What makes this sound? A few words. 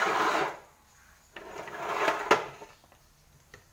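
plastic containers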